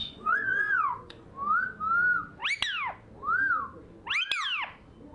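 Rose-ringed parakeet giving a run of about eight short whistled notes, each rising then falling in pitch, with two louder, sharper notes about two and a half and four and a half seconds in.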